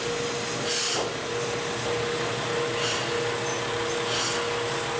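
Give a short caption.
Heisei Chikuho Railway diesel railcar No. 408 approaching and pulling into the station.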